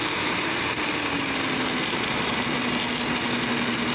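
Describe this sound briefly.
Electric mixer motor running steadily as its beaters work a crumbly biscuit dough.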